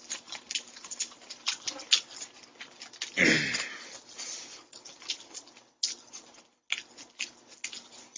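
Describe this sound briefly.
A person eating close to the microphone: many quick, irregular wet chewing smacks and mouth clicks.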